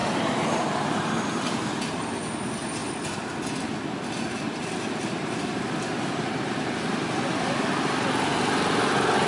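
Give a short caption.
Steady background of road traffic, swelling and fading a few times as vehicles pass.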